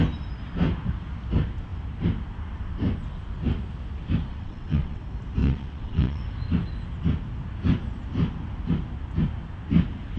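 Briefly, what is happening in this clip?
Steam locomotive working under power, with a hiss of steam under its exhaust beats.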